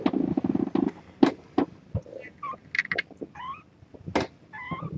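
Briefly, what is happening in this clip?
Rustling and soft knocks as a cat moves about on a towel.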